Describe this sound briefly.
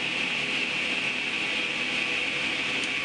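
Delta Unisaw repulsion-induction bullet motor running steadily at speed after a quick start, a loud hiss with a high whine that slowly sinks in pitch. There is no growling or struggling: the brush ring has been re-set and the shorting-necklace spring tightened all the way around.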